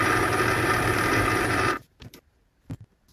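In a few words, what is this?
lathe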